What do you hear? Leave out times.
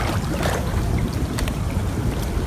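Kayak paddle strokes in still floodwater.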